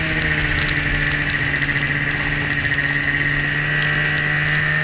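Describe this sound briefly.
Polaris 550 snowmobile's two-stroke twin engine running at steady cruising speed.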